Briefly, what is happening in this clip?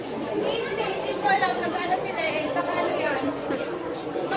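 Several people chattering, their overlapping voices indistinct in a large hall.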